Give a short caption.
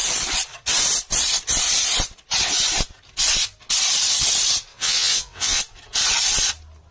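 Vapodil dry-steam cleaner jetting steam.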